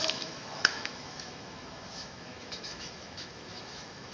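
Marker pen writing on paper: a few sharp taps in the first second, then faint short scratchy strokes as letters and numbers are drawn.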